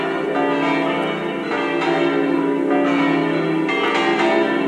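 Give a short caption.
The seven smaller bronze bells of a cathedral tower, De Poli castings tuned Re3 to Do4, swinging full-circle with flying clappers and ringing together in a continuous, overlapping peal. The strikes come thick and unbroken, with the bells' lingering hum underneath.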